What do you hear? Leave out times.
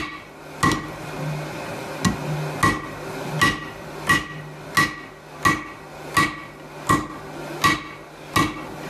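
Hand hammer striking red-hot steel on an anvil, drawing out the edge of a drawknife blade.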